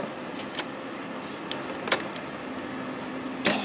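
Scattered light clicks and taps of plastic toy-playset pieces being handled, about five in four seconds, over a faint steady hum that comes in about two-thirds of the way through.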